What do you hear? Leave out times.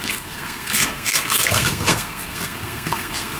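Squishy rubber stress toys squeezed, picked up and set down on a wooden tabletop by hand.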